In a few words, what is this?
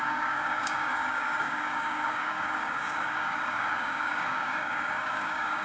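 RC excavator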